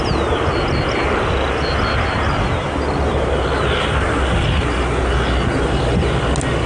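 Airbus A320 jet engines running with a steady rumble as the airliner rolls out along the runway after touchdown.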